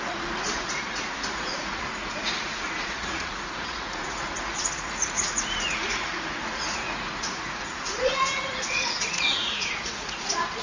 Parque de Castelar, Badajoz, Spain - Garden Birds - Garden Birds
Birds, ducks, traffic and people. Recorded with a set of primo 172 omni capsules in AB stereo configuration into a SD mixpre6.
14 January 2018, 17:07